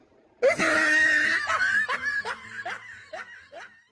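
A person laughing: a sudden loud outburst about half a second in, then a string of short 'ha' bursts, two or three a second, dying away toward the end.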